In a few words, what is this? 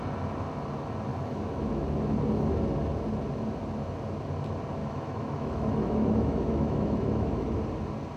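drone music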